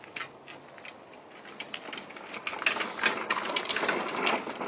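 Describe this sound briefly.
A plastic toddler tricycle pushed over concrete, its hard plastic wheels rolling and rattling with quick clicks.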